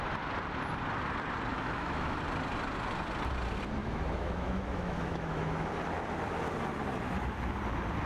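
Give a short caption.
Several supercar engines in turn, loud through their exhausts as the cars rev and accelerate away in traffic.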